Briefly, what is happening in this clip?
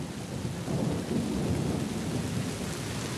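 Thunderstorm: deep rolling thunder over heavy rain.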